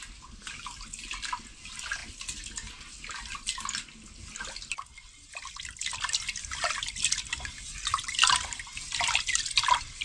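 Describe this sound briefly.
Water splashing and dripping in quick, irregular splashes, as when something is washed by hand in water.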